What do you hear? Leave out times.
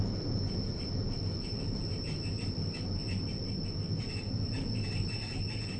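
Electric tram's steel wheels squealing against the rails in a curve: one steady high-pitched whistle held throughout, over the low rumble of the running tram, with irregular clicks and rattles from the wheels on the track.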